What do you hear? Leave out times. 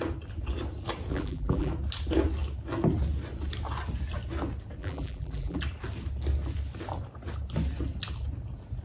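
Close-up eating sounds of two people eating by hand: quiet chewing, wet mouth and lip sounds, and fingers working rice and pork curry on plates, with occasional crunchy bites of fried cauliflower pakoras. A low steady hum runs underneath.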